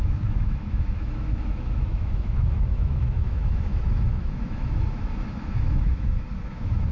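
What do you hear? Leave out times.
Wind buffeting the microphone of a bike-mounted action camera as the bicycle rides downhill at speed: a heavy, steady rumble.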